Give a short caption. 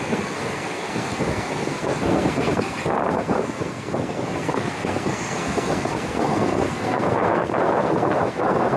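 Ocean surf breaking and washing up the beach, with wind buffeting the microphone.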